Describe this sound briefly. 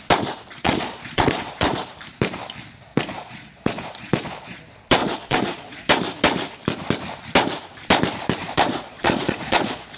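CZ Shadow 2 9mm pistol firing a long string of rapid shots, mostly in quick pairs, each with a short ringing echo.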